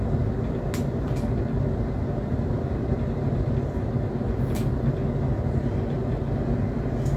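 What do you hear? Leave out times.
Steady low background hum with a handful of light, sharp clicks and taps from a glass oil dispenser bottle being handled while a label is put on it.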